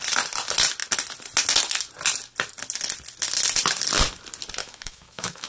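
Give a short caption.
Plastic packing tape being peeled and ripped off a heavily taped cardboard box, crackling and tearing in irregular pulls.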